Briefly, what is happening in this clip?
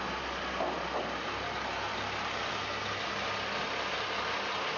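Ford L8000 truck's Cummins L10 turbo diesel running steadily, under a steady hiss.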